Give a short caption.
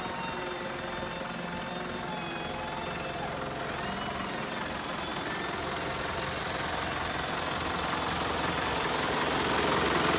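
Mitsubishi Canter's 4M50 turbodiesel engine running steadily at idle with a steady whine.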